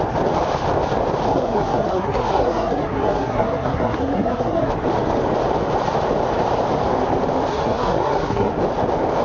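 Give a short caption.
Late Model Stock race car's V8 engine and road noise heard inside the cabin, running steadily at speed with only slight rises and falls in engine pitch.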